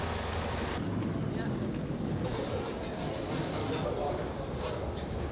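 Steady vehicle noise: a bus engine running with a low hum. About half a second in this changes to a broader steady rumble with voices murmuring in the background.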